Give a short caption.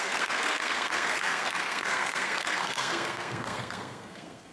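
Audience applauding with many hands clapping steadily.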